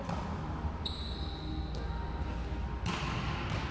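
Volleyball being struck and bouncing on the gym floor during hitting drills: a few sharp slaps, the loudest about three seconds in and echoing in the hall. A short high squeak sounds about a second in.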